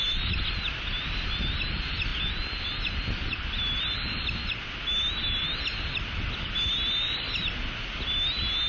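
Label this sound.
eaglet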